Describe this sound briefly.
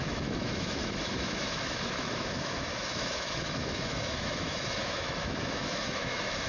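Eurocopter EC135 police helicopter running on the ground with its main rotor turning: a steady turbine whine over the rotor's whooshing noise.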